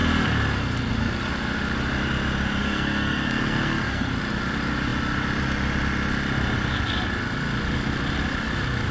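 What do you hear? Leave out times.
ATV engine running under way, heard close up from the quad's own rack.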